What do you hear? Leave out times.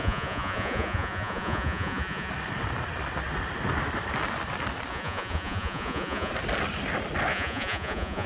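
Motorbike ride: wind rushing and buffeting over the microphone, over the hum of the engine and passing street traffic.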